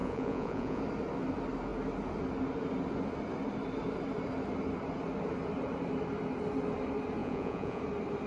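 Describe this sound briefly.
Tokyo Metro 9000 series subway train's Mitsubishi IGBT-VVVF traction inverter and motors whining over steady wheel and running rumble, echoing in the tunnel, heard from inside the car.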